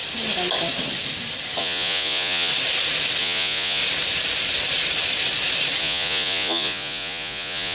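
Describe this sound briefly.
A spoon clinks and scrapes as minced beef is tipped into a stainless steel frying pan.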